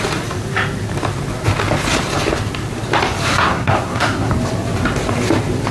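Paper and scotch tape being handled while a rolled paper tube is taped together: light rustling with scattered small clicks and crackles, a little louder around three and a half seconds in.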